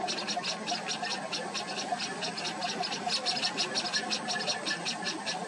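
A rapid, even train of high chirps, about seven a second, running without a break.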